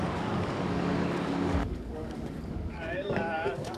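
A motorboat's engine running steadily, with the hiss of wind and water, cutting off abruptly about one and a half seconds in. After a short gap, people's voices chatter.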